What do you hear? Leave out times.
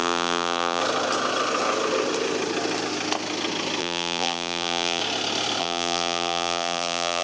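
An engine idling steadily, its low hum shifting slightly a few times, with indistinct voices in the background.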